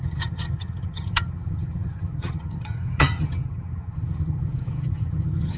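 Titanium camp cookware clinking: several light metal clinks and knocks as a bowl and pan are handled and set down on the stove, the loudest near the end. A steady low rumble runs underneath.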